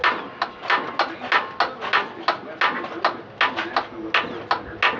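Ratchet wrench clicking steadily, about three sharp clicks a second.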